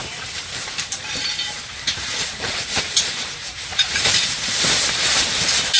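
Objects being handled: scattered light clicks and knocks, with one sharp, loud knock near the end.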